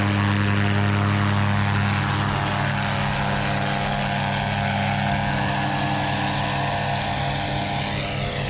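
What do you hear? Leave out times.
Tandem paramotor's engine and propeller running at full takeoff power, a loud steady drone.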